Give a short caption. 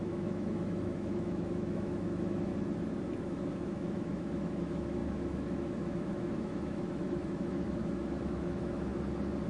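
Vehicle engine idling steadily while stopped.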